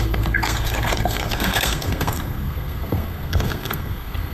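Light clicks and taps of small containers being handled: a quick run of them in the first couple of seconds, then a few faint knocks.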